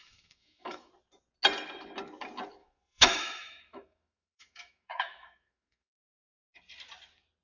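Steel connecting weldment knocking and scraping against the steel frame and top link of a three-point-hitch backhoe as it is swung into line with a bolt hole. A run of separate metal clanks, some ringing briefly; the loudest comes about three seconds in.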